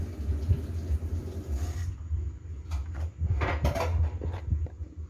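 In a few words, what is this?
rice balls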